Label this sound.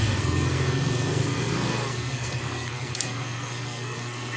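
mains hum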